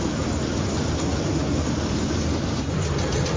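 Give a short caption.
Combine harvester at work in a rice crop: its engine and threshing machinery run with a steady, loud drone while the header reel turns and cuts.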